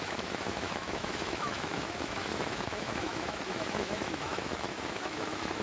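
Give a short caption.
Heavy rain falling steadily on forest foliage: a dense, even hiss of countless drops on leaves.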